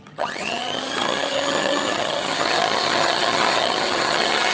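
Electric hand mixer running at speed, its beaters whipping heavy cream and condensed milk in a glass bowl. The motor starts with a rising whine about half a second in, then runs steadily.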